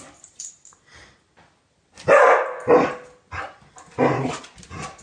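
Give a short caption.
A dog barking at a cat: a run of short barks.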